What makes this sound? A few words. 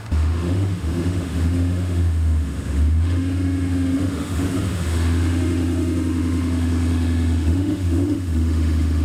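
car engine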